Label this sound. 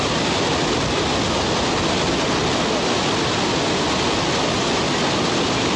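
river rapids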